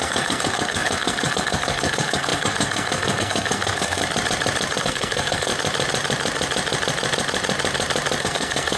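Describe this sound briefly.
Sai Hu SH-02 flame-licker vacuum engine running fast, with a rapid, steady clatter from its valve gear and flywheels, running as delivered with no timing or other adjustments.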